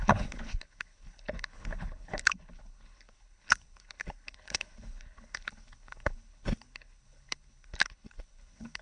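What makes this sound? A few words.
water splashing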